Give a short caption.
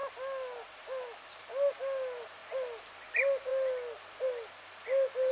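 A dove cooing: a low three-note phrase.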